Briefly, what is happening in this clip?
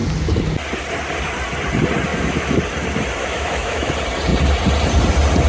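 Wind buffeting the microphone while riding in an open aerial tram gondola: a steady low rumble and hiss with scattered light knocks and rattles.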